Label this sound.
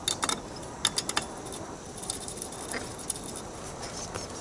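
tools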